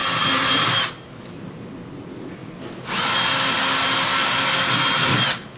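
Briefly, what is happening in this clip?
18-volt Ryobi ONE+ cordless drill boring two pilot holes in a wall.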